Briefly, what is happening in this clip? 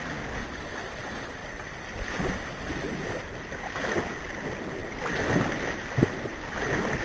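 River rapids in high flood.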